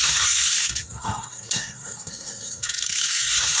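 Freehub of a bicycle's spinning rear wheel buzzing as a fast, steady ratchet clicking. It stops about a second in for nearly two seconds, with one sharp click in the pause, then starts again.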